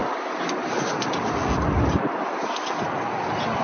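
Steady low outdoor hiss with light wind on the microphone, with a few faint clicks from the pickup's door handle and latch as the driver's door is pulled open.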